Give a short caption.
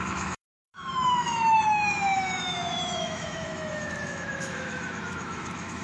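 A siren winding down.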